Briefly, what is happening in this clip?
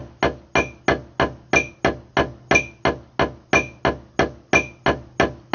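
Snare drum played with two sticks in an even single paradiddle sticking (right, left, right, right, left, right, left, left) laid over triplets at tempo 60, with no accents.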